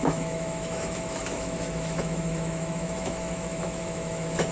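Foam RC airplane fuselage being handled and its parts worked open: one sharp click about a quarter second in, a few faint ticks, and a softer click near the end, over a steady electrical hum.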